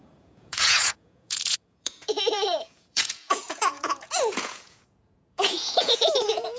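Babies and toddlers laughing and squealing in several short, wavering bursts, with a couple of brief noisy swishes near the start.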